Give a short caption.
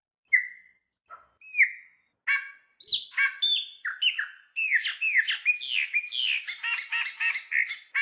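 Chopi blackbird (pássaro-preto) singing.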